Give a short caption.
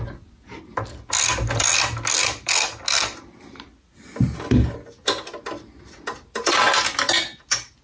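Socket ratchet wrench clicking in short bursts, worked back and forth to undo the fixings on a Suffolk Super Colt lawnmower's engine cowling.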